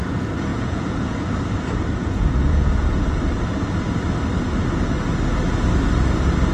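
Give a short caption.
Steady cabin hum of a stationary car with its engine idling and air conditioning running.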